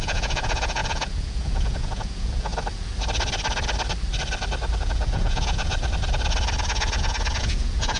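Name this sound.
paint pen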